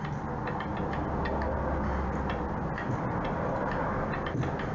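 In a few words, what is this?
ticking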